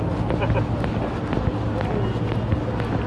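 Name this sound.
footsteps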